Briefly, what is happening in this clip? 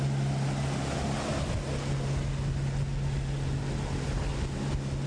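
Motor yacht running at speed: a steady low engine hum under the rush of water from its hull and wake.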